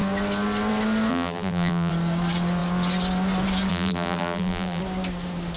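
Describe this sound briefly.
Peugeot 106 F2012 rally car's engine heard from inside the cabin, running hard at high revs. Its pitch climbs slightly.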